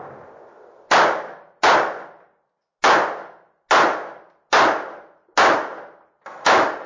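Seven handgun shots fired one at a time, roughly a second apart, each loud crack trailing off in a long echo off the cinderblock walls around the shooter.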